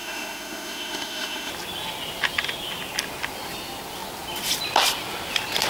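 Trail camera being strapped to a pine trunk: faint scattered clicks and rustles of handling, with a sharper click about four and a half seconds in and a few more just after.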